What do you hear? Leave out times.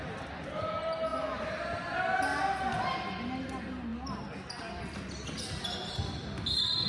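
A basketball bouncing on a gym floor, repeated short thuds from dribbling and play, with voices of players and spectators echoing in the large hall.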